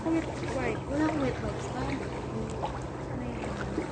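Women's voices talking casually, over a steady low rumble.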